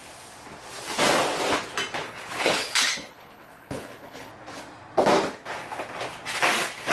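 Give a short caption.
Cardboard box rustling and scraping as it is opened and emptied.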